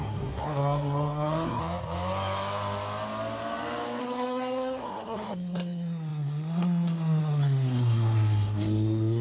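Racing car engines on a hill-climb course. A hatchback touring car accelerates away, its note climbing, dropping at a gear change, then climbing again. A single-seater formula car then arrives: its engine note falls as it slows into the bend, with a few sharp pops, then rises again as it accelerates out.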